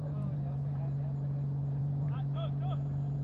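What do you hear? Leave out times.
Soccer players' distant shouts and calls across the field, coming in several short bursts over a steady low hum.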